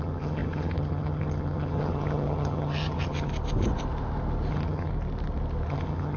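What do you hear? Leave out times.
Fishing boat's engine running with a steady low hum.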